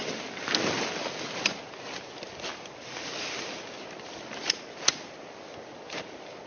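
Nylon tent fabric rustling and the poles of an instant tent clicking as its frame is pulled up and locked, with a scatter of sharp clicks, the loudest two half a second apart about two-thirds in.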